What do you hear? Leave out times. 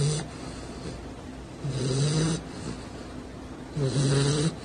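A dog snoring in its sleep.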